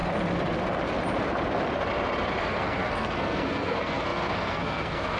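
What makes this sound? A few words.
truck engine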